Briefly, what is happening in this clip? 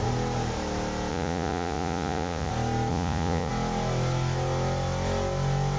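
Ford Windsor small-block V8 with a tunnel-ram intake and a single 950 CFM four-barrel carburetor, run at wide-open throttle on an engine dyno through a 4,500 to 7,000 rpm sweep.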